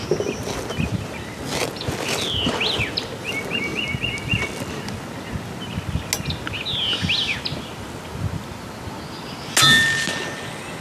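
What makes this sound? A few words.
air rifle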